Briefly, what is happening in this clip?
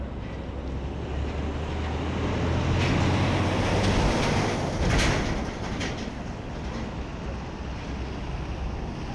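Steady urban traffic rumble.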